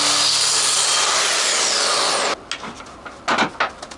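Festool TS 55 plunge-cut track saw running along its guide rail through a walnut slab tabletop, a steady even noise that cuts off abruptly about two and a half seconds in. A few light knocks and clicks follow as the rail and wood are handled.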